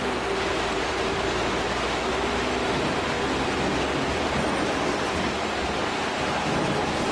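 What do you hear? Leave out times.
Cabin noise on the lower deck of a moving Alexander Dennis Enviro 400 double-decker bus: a steady rushing of road and air-conditioning noise, with faint engine and drivetrain tones that rise and fall as the bus changes speed.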